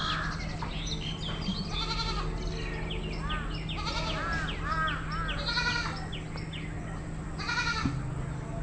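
Birds chirping and calling, many short calls overlapping, with a few louder calls in the middle and near the end.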